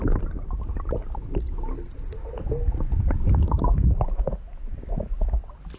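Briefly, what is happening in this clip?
Muffled underwater rumble and gurgle of moving water against a camera microphone held below the surface, with scattered small clicks.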